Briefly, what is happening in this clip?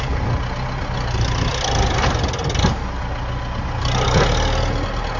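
Tractor engine running steadily under load as its front dozer blade pushes through soil and tree roots, the engine note swelling several times as the blade bites. Scraping and cracking of soil and roots, with a few sharp knocks.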